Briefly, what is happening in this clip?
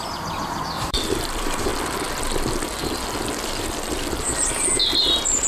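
Birds chirping.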